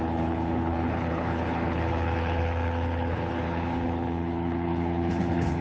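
Paramotor engine and propeller running steadily at cruise power: an even, unchanging drone.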